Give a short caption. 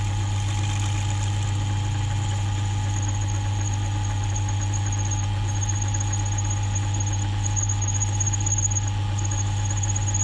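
Small milling machine running with a steady hum while a twist drill bit bores into a block of aluminium.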